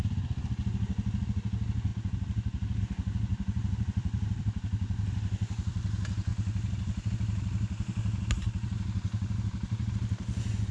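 Dirt bike engine idling with a steady, even chug. A single sharp click sounds about three-quarters of the way through.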